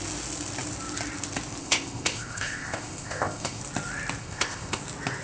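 Egg and Maggi-noodle omelette sizzling in oil on a hot iron dosa tawa, with a steel spatula scraping and pressing on it in sharp clicks and scrapes.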